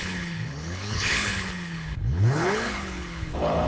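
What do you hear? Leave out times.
Film sound of the Mitsubishi Lancer Evolution VII and Eclipse Spyder engines revving again and again, the pitch sweeping up and falling back several times.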